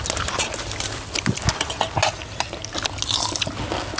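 A person chewing food: a string of irregular small clicks and smacks.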